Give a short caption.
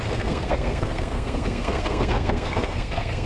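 Wind rushing over the camera microphone as a hardtail cross-country mountain bike rides over rough, wet trail, with a steady stream of small rattles and knocks from the bike.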